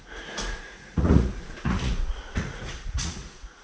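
Footsteps on a bare floor: four thuds, a little more than half a second apart, starting about a second in.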